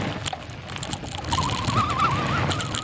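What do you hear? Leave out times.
Mountain bike riding down a rough trail: tyres rolling over rock and gravel with a steady rumble, clicks and knocks from the bike over bumps, and a wavering buzz that rises and falls in pitch.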